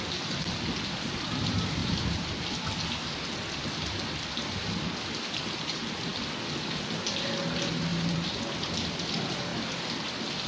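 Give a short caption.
Steady heavy rain falling on a flooded yard and on glass louvre windows, an even hiss full of small drop ticks.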